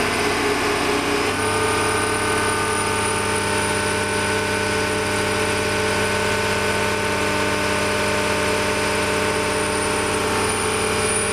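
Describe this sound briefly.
Mobile crane's diesel engine running.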